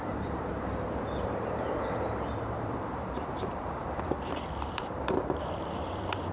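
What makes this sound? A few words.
wind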